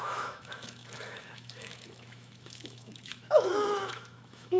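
A person crying theatrically: a breathy sob at the start, a wail that falls steeply in pitch about three and a half seconds in, then a short held whimper. A steady low hum runs underneath.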